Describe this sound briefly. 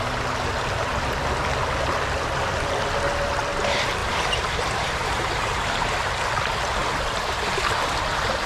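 Shallow creek running over rocks: a steady rush of water trickling through a riffle.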